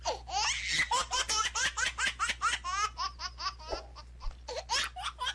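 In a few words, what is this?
laughter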